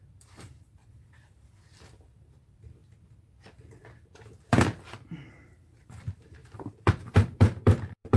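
Small handling clicks, then one sharp knock about five seconds in. Near the end comes a quick, even run of light taps, about five a second: a hand-carved stamp and an Archival ink pad being dabbed together to ink the stamp.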